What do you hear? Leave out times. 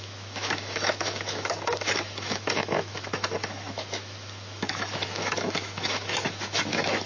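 Fingers handling rubber loom bands on a plastic loom: irregular small clicks, taps and rustles in clusters as bands are stretched and hooked onto the pegs, over a steady low hum.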